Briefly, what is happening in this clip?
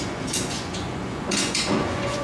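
Metal exhaust parts, header pipes and a bolt-on flange, clinking and tapping against each other as they are handled and fitted by hand. About a dozen sharp clinks come in irregular clusters over a steady hiss.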